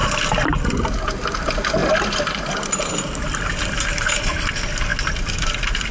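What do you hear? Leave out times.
Underwater sound picked up by a submerged handheld camera: muffled water noise full of small scattered clicks.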